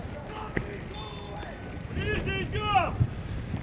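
Open-air football pitch ambience: a faint steady background with short shouted calls from players between about two and three seconds in.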